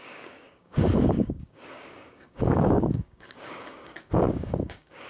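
A person breathing hard close to the microphone, one loud breath about every second and a half. Between the breaths comes a softer rustle of a plastic padded mailer being cut and torn open.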